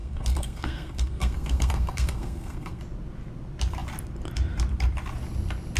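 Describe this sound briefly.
Typing on a computer keyboard.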